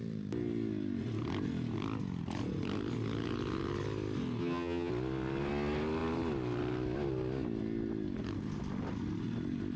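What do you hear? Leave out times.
Small four-stroke pit bike engine ridden hard, revving up and dropping back over and over as the throttle is worked, with some rattling and clattering mixed in.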